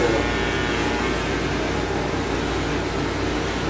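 Electric hair clippers running with a steady buzz while cutting short hair.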